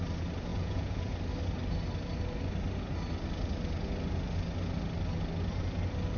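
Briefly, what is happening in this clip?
Steady low engine rumble with no rise or fall, and a few faint clicks.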